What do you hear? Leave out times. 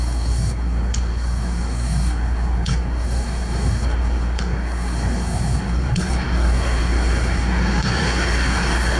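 Greaves wedge straight razor being honed on a 1.5K whetstone: a soft scraping rasp of the blade stroking across the stone.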